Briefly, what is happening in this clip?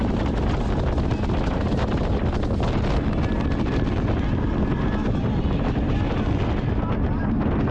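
Jet boat engine running with a steady low drone, over rushing water and wind buffeting the microphone.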